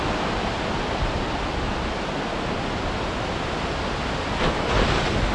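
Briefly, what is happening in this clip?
Ocean surf breaking on a sandy beach.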